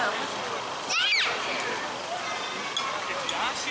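A short, high-pitched shout about a second in, the loudest sound, over faint distant voices calling on an open rugby pitch.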